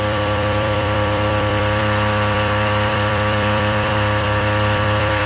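Small 3 hp two-stroke outboard motor (Toyama, 60.2 cc) running at a steady speed, pushing a kayak along: an even, unchanging engine drone.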